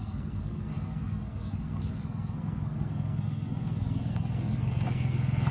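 A low, steady engine hum that grows gradually louder toward the end, with a few faint clicks.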